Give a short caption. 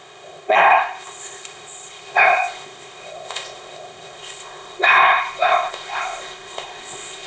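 A dog barking.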